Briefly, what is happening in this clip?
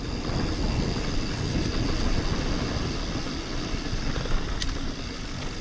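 Mountain bike riding fast down a rough dirt forest trail: steady rush of wind on the microphone and tyre noise.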